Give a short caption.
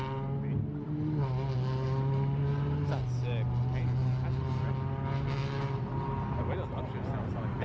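Car engines revving as cars drive past: a steady engine drone underneath.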